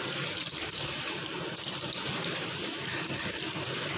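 Boiled macaroni sliding off a plastic colander and dropping into a steel pot of thick sauce: soft wet falls and a few light knocks, the sharpest about a second and one and a half seconds in, over a steady hiss.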